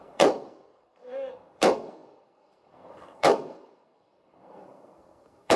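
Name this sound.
rifle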